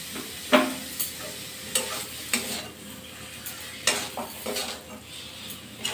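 Flat metal spatula scraping and pushing thick taro-leaf paste around a metal wok in several irregular strokes, over a faint sizzle of frying. The paste is being cooked down until it gathers into a single lump.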